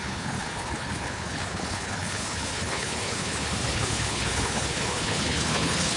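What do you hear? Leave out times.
Rainy city street ambience.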